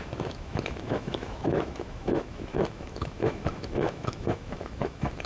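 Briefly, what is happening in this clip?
Eating chalk crunched and chewed close to the microphone.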